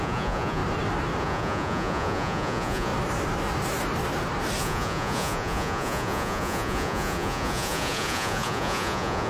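Steady hubbub of a crowd in a large, echoing shopping-mall atrium, with a few short louder sounds about eight seconds in.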